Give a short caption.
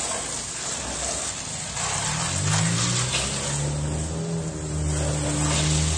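Water spraying from a garden hose nozzle onto a car's body.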